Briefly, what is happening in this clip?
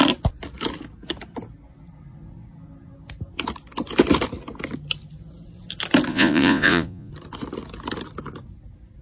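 Plastic makeup tubes, lipstick cases and compacts clicking and clattering against each other as hands rummage through a cosmetics case. The clicks come in three short flurries with quiet gaps between.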